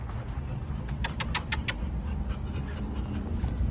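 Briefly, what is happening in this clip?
A dog panting over a steady low rumble.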